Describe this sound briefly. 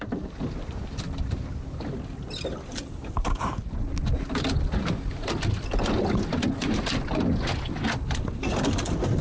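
Water slapping and lapping against the hull of a small open fishing boat, with wind buffeting the microphone and scattered short knocks and splashes.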